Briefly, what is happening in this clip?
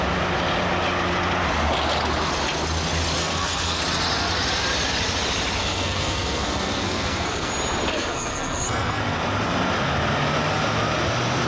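Street traffic: city buses and cars with their engines running, the engine pitch rising several times as vehicles pull away, over steady road noise.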